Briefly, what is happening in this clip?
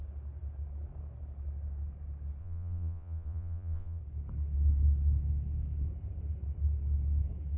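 Distant Cessna 170B departing.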